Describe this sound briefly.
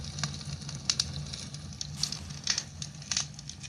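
Recorded campfire sound from a Housbay white noise machine's speaker: irregular crackling and popping over a low steady rumble.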